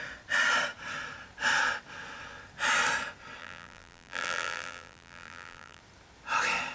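A man breathing heavily, with about five audible breaths or sighs spaced a second or so apart.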